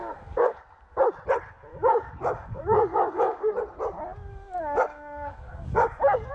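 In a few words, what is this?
dog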